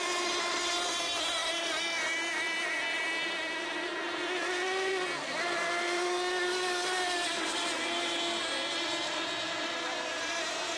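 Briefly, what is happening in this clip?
Several racing tunnel-hull boats running flat out together, a high, whining engine note that wavers in pitch.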